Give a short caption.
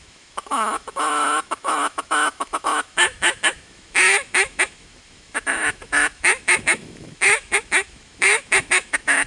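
Hand-blown duck call sounding strings of short quacks.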